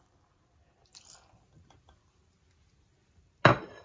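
Frothy yeast mixture poured from a cup into a glass bowl of flour, giving a few faint soft splats, then near the end a single loud clink of the ceramic cup, with a brief ring.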